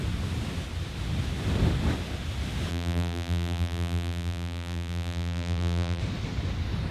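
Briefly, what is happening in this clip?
Beehive Geyser in full eruption: the steady rushing hiss of its tall water column jetting from the cone, with wind rumbling on the microphone.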